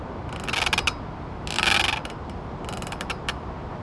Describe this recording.
Incoming swells moving a steel ladder, it's brackets squeaking against a damp wood pylon, which has been slowly coming loose over the years. Sony PCM-MD50